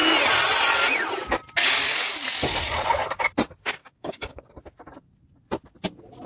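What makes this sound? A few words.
circular saw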